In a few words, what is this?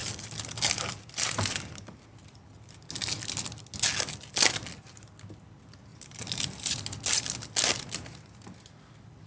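card pack wrapper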